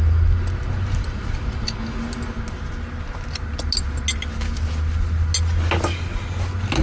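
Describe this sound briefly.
Metal buckles and fittings of a cockpit seat harness clicking and clinking as it is unfastened and the straps are pulled free, over a low rumble.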